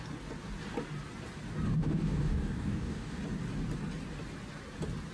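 Small screwdriver turning a screw in the base of a plastic toy stove, with low rumbling handling noise as the toy is held and shifted, louder about one and a half seconds in. A couple of sharp clicks, one after about a second and one near the end.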